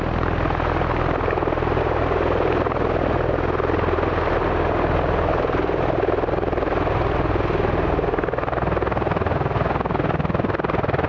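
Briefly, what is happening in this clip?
V-22 Osprey tiltrotor running, with its twin Rolls-Royce T406 turboshafts and prop-rotors making a loud, deep, steady throb.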